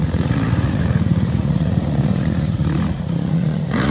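Dirt bike engine running at low revs with a steady, fast throb, then revved up near the end as the bike pulls up the climb.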